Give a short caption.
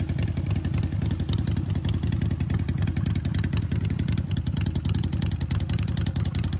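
Harley-Davidson Sportster Forty-Eight's 1200 cc air-cooled V-twin running steadily at idle through black Vance & Hines Short Shot staggered exhausts, a loud, deep, pulsing exhaust note.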